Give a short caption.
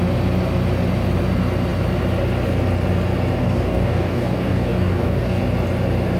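Aquarium pump humming steadily, a low electric drone with a faint hiss over it.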